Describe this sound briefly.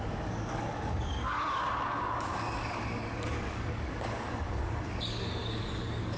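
Badminton rally: rackets striking the shuttlecock in several sharp hits at irregular intervals, with sneakers squeaking briefly on the wooden court floor. The hall echoes, over a steady low hum.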